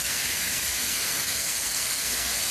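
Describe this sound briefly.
LNER Class A3 Pacific steam locomotive 60103 Flying Scotsman running into the station with its train, a steady hiss of steam growing louder as it approaches and levelling off as it comes alongside.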